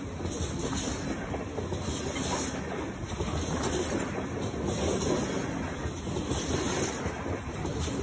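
Freight train tank cars rolling past at close range: the steel wheels on the rail make a steady, loud rumble with a rapid clickety-clack from the wheel trucks.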